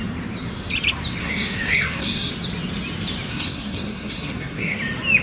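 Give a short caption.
Birds chirping in the morning.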